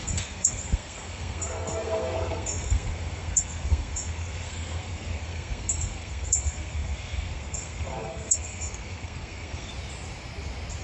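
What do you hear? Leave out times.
Birds chipping: short, sharp, high chip calls come at irregular intervals, a few of them loud, over a low steady outdoor rumble.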